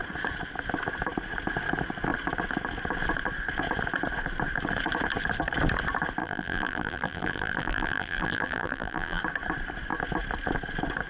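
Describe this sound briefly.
Mountain bike rolling fast over a dirt trail, its tyres crunching on the dirt and the bike rattling and clattering over bumps under a steady high buzz.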